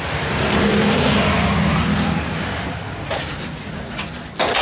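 A swell of outdoor rushing noise with a low hum that rises and fades over the first few seconds, then a door banging shut with a loud double knock near the end, after which the outside noise is cut off.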